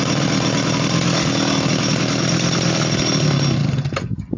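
Danarm 71SS vintage chainsaw at full throttle, sawing through a log to cut off a round. The engine sound drops away suddenly near the end as the cut finishes and the saw is set down.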